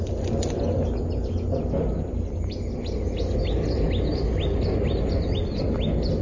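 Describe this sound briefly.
Small birds chirping repeatedly in short quick calls, over a steady low rumble.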